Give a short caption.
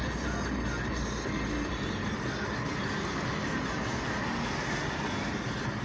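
Car driving along a city road, heard from inside the car: a steady rumble of engine and tyre noise.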